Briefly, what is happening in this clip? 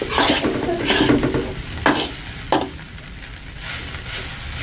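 Metal spatula scraping and clanking against a large aluminium wok as fried rice is stirred, over the steady sizzle of the rice frying. The strokes come thick and fast.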